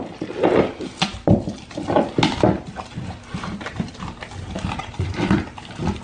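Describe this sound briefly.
Great Dane chewing and gnawing a raw deer shank bone: irregular crunching and clicking of teeth on bone and meat.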